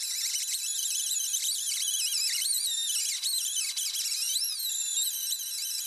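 Polycarbide stripping wheel on a power tool grinding against the bare steel of a 1966 Mustang hood, stripping paint and surface rust. It makes a continuous high-pitched screech whose pitch wavers up and down irregularly.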